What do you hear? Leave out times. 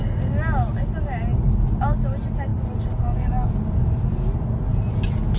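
Steady low rumble of road and engine noise inside a moving car, with quiet, indistinct voices over it.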